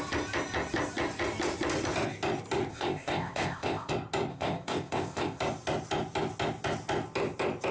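A hammer rapidly striking a chisel held against wood, a steady run of sharp taps at about four strikes a second, as the chisel trims the end of a log shelf edge.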